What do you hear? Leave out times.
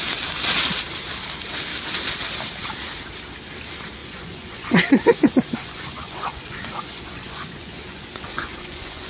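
Two dogs play-fighting on grass.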